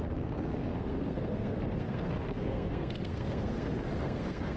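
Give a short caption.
Wind rushing over the microphone of a mountain bike's on-board camera, with tyres rumbling on a gravel track at speed.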